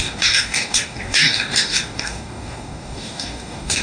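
A lemon being zested by hand: a quick run of short scraping strokes of a zester against the peel, which stop a little after two seconds in.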